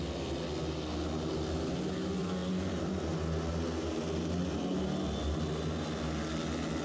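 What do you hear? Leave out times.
Several speedway bikes' 500cc single-cylinder methanol engines racing together around the track, their pitch rising and falling as the riders come off and back on the throttle through the bends.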